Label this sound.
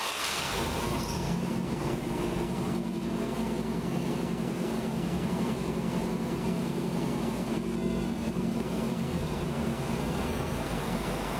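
car engine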